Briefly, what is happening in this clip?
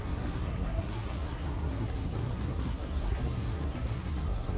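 Steady wind buffeting on the microphone over the low rumble of a car driving on the road.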